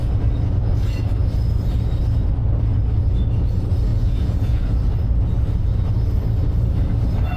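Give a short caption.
Class 47 diesel locomotive heard from inside its cab.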